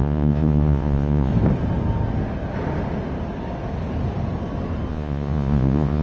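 Wind buffeting an open-air microphone in gusts, a low noise that eases off in the middle and picks up again near the end.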